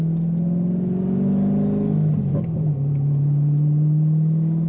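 Twin-turbo V8 of a C6 Corvette heard from inside the cabin while driving, its engine note rising slightly, then breaking up briefly about halfway through and settling steady at a slightly lower pitch.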